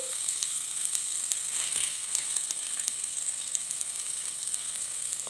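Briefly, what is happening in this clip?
Sliced red onion, diced tomato and garlic sizzling in oil in a non-stick pot, with a steady frying hiss. A spatula stirring through them scrapes and taps against the pan now and then.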